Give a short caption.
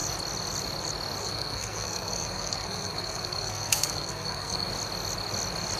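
Crickets chirping in chorus.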